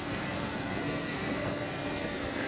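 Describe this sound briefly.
Airbus A321neo's two Pratt & Whitney PW1100G geared turbofans at takeoff thrust during the takeoff roll.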